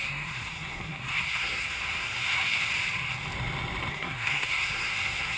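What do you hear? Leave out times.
Wind rushing over the camera microphone of a skydiver descending under an open parachute canopy.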